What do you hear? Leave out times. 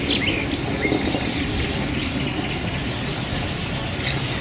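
Songbirds singing.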